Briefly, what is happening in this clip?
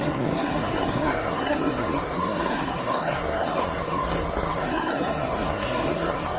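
Steady machine noise with a constant high whine over a lower hum.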